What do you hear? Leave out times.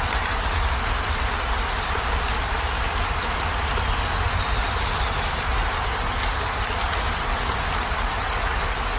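A steady hiss like rain, unchanging throughout.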